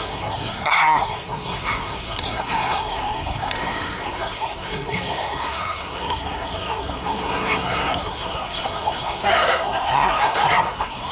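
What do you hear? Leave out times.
Farmyard chickens clucking and calling.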